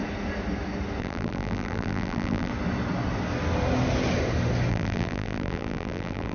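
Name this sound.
train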